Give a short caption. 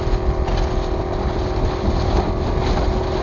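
A boat engine running steadily at constant speed, its hum holding one pitch throughout, over a low rumble of wind on the microphone.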